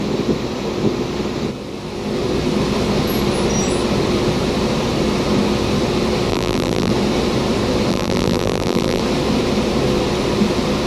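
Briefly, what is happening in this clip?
Steady room noise: the hum and hiss of a running ventilation fan.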